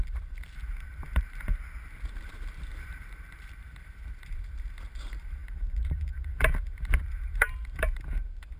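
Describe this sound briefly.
Snowboard sliding and carving through powder, picked up by a camera on a hand-held pole.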